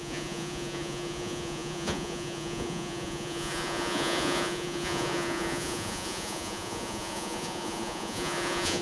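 Workshop dust extraction system running through a homemade cyclone separator: a steady rush of air with a motor hum. It switches on suddenly just after the start and cuts off near the end. The air noise swells around the middle and again briefly later while the suction holds the waste bin's lid tightly shut.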